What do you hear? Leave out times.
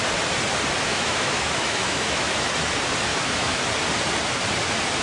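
Steady rush of a mountain stream and waterfall tumbling over rocks.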